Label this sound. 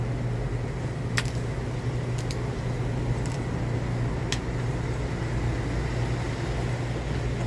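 soda bottle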